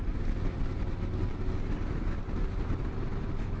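Harley-Davidson touring motorcycle's V-twin engine running steadily at road speed, under a loud, even rush of wind and road noise on the rider's microphone.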